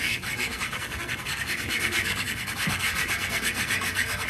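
A stick of chalk pastel rubbing and scratching faintly on paper in quick, short back-and-forth strokes as a shape is coloured in.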